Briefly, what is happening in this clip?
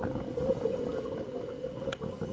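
Underwater noise picked up through a dive camera's housing.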